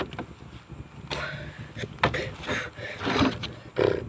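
Close-up handling noise of a partly filled plastic water bottle being gripped and swung near the microphone: scattered light knocks and short crinkly rustles.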